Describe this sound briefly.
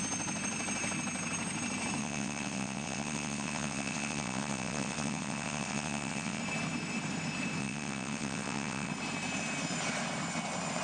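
Mi-2 agricultural helicopter's twin turboshaft engines whining steadily under the beat of the main rotor as it lifts off and flies low past.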